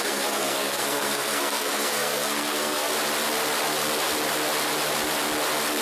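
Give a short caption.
MWfly aircraft engine running at a steady speed on a test bench, its first run after assembly.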